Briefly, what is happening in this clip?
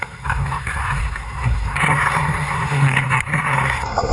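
Whitewater rapids rushing and splashing around a kayak close to the microphone, rising and falling as the boat moves through the waves.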